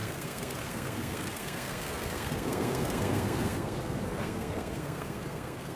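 Rain of a thunderstorm falling steadily, with a low rumble of thunder that swells about halfway through and then eases.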